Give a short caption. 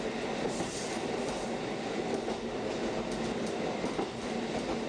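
KiHa 40-series diesel railcar under way, heard from inside the car. The diesel engine runs with a steady hum while the wheels click over the rail joints.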